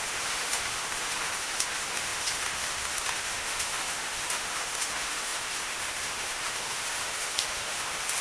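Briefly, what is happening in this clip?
Steady rain falling: an even hiss with individual drops ticking sharply here and there.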